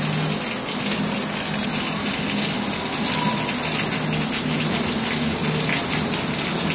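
Steady rush of running water, pouring or splashing without a break.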